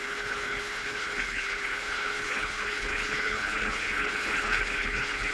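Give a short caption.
Arctic Cat Crossfire 600 snowmobile's two-stroke twin engine running at a steady high speed, with a rush of wind and track noise.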